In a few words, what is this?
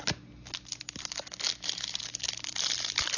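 card pack wrapper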